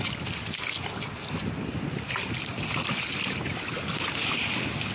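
Wind rumbling on the microphone out on the river, with scattered sharp ticks and patches of hiss as rain falls.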